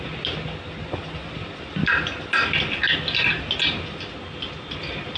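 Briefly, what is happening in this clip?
Cooking oil being poured from a glass bowl into a non-stick pan.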